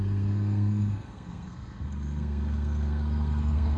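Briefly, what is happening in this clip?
Heavy diesel trucks and other traffic driving past, engines droning steadily.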